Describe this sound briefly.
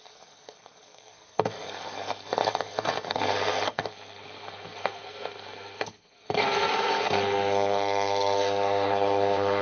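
A VEF-214 portable transistor radio's loudspeaker: a faint hiss.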